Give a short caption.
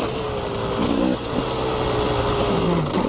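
KTM 300 EXC's single-cylinder two-stroke engine under way on dirt, revving up and dropping back several times as the throttle is opened and closed.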